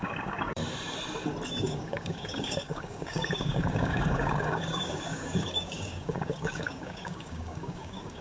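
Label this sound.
scuba bubbles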